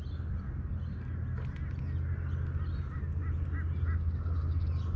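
A bird calling, a quick series of short calls about three seconds in, over a steady low rumble.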